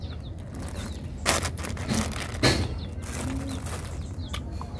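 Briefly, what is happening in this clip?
Close-up eating sounds: chewing and handling a plastic bag of chicken and rice, with sharp, short clicks and taps at irregular moments over a low steady rumble.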